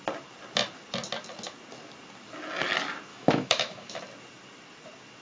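Light handling noises while a kitten is groomed with a slicker brush: scattered soft clicks and taps of the brush and hands on the floor, a short breathy rush about two and a half seconds in, and a sharper knock about three and a half seconds in as the brush is set down.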